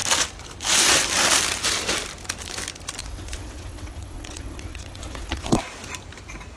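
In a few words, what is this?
tissue paper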